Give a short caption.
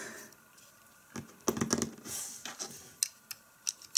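Plastic LEGO bricks clicking and tapping as the puzzle box is handled and its pieces are moved. Scattered sharp clicks.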